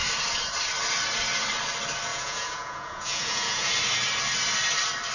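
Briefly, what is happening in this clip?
The large circular blade of a motor-driven gantry bridge saw grinding through a row of granite blocks.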